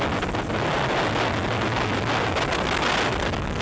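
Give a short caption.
Heavy wind buffeting on the microphone of a moving motorcycle, with the motorcycle's engine running steadily underneath as a low hum.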